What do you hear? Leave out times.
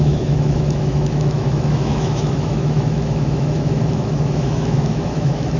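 Car driving on a wet road, heard from inside the cabin: a steady engine hum and tyre noise, with a few brief swishes now and then.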